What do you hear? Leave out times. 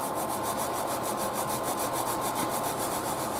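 Ballpoint pen scratching on paper in quick, light back-and-forth hatching strokes, a faint, steady rapid scratching while shading a light value.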